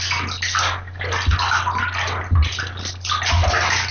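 Water being scooped up and poured over a small dog sitting in a shallow bath, in uneven splashing spurts. Three soft low knocks come about a second apart.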